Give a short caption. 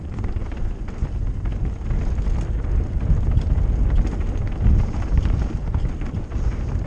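Mountain bike descending a dirt and loose-stone singletrack, heard from a camera mounted on the rider: constant wind rumble on the microphone, tyres running over dirt and stones, and frequent rattles and knocks from the bike over the bumps.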